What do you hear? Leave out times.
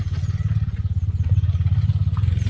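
A small engine running steadily with a fast, even pulse, and short high chirps scattered over it.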